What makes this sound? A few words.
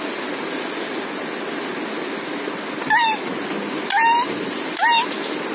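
parrot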